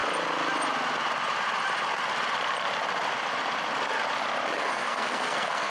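Trials motorcycle engine running with a rapid, even pulse, with a brief louder blip of throttle about four and a half seconds in.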